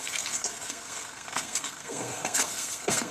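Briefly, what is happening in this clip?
Handling noise from a camera being moved about by hand: a scatter of sharp clicks and knocks with rubbing in between.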